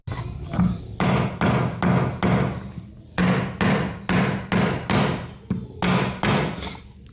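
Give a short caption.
Repeated mallet blows on a metal drift rod, driving new parts into an aluminium motorcycle water-pump housing.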